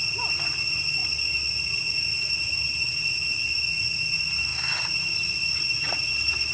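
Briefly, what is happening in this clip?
Insects droning steadily in a high, even pitch.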